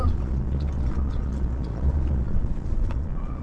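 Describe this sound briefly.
Truck engine running steadily, with light clicks and rattles.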